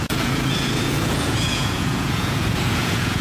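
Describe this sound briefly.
Outdoor background.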